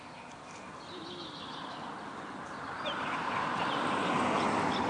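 A car driving past on the street, its tyre and engine noise swelling over the last few seconds to its loudest about four seconds in.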